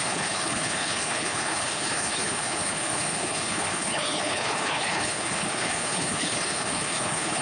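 A diesel locomotive's horn sounds once, a single pitched blast of just over a second, about halfway through, over a steady wash of noise with a thin high whine.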